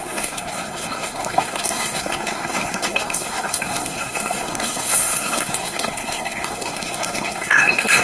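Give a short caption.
Thick chicken curry simmering in an aluminium pot, a steady bubbling hiss.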